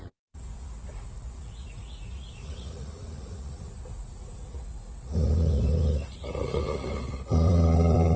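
Yellow Labrador retriever growling at its own reflection in a mirror: two long, low growls, the second starting about a second after the first ends and lasting a little longer.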